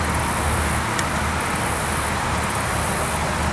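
Steady outdoor background of insects chirring high-pitched, over a steady low rumble.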